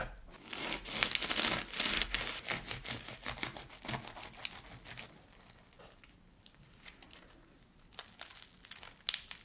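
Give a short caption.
Crinkling and crackling of something crisp being handled, in two spells.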